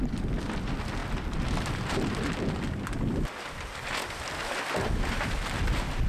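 Strong, gusty wind buffeting the microphone: a loud low rumble that surges and eases with the gusts, dropping briefly about three and a half seconds in.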